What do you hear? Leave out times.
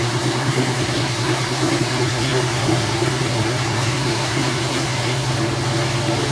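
Whirlpool-built direct drive top-load washer in its spin cycle: the basket spinning at speed with a steady motor hum, the drain pump running along with it.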